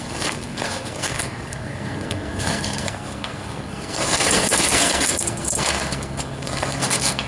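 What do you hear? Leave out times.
Dachshund tugging and digging at a bag-wrapped parcel on soil: several bursts of crinkling and scratching with quiet pauses between.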